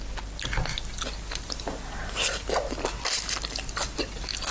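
Close-miked chewing and eating of arugula salad: soft, crisp crunches and mouth sounds, with a sharper crunch a little after three seconds in.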